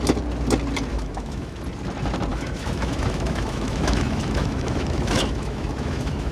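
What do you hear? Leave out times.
A 2020 Kia 4x4 driving on a rough dirt-and-gravel road: a steady low rumble of tyres and engine, with many scattered clicks and knocks from gravel and rocks under the vehicle.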